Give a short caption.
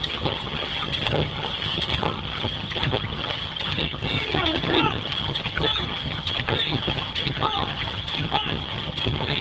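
Dragon boat crew paddling in unison: wooden paddles splash into the water stroke after stroke, with voices calling out over it.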